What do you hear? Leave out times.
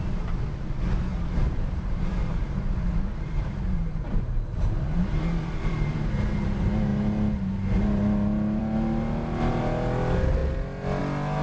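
Porsche 914/6 GT's flat-six racing engine heard from inside the cockpit on track. It slows from high speed.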